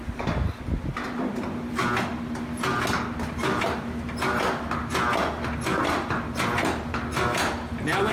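Rapid metal tapping on a sheet-metal chase cap as a round collar is set into it, about two strikes a second, each with a short metallic ring. The tapping starts about one and a half seconds in, after some handling noise.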